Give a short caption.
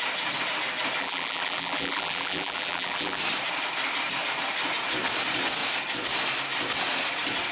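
Full-size and half-scale Eclipse stationary gas engines running, a steady rapid clatter of firing and valve clicks.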